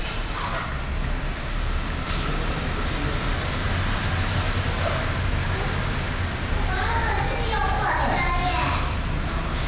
Zhudong Station, Zhudong Township - In the station hall
In the station hall
Hsinchu County, Taiwan, 17 January 2017